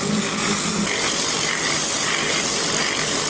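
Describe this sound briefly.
High-pressure washer with a rotary nozzle blasting caked mud off a tracked machine's steel crawler track: a loud, steady hiss of spray, with an engine running underneath.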